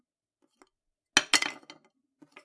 Sound effects > Objects / House appliances
wooden utensils b
Picking up and dropping a wooden spoon on a countertop multiple times.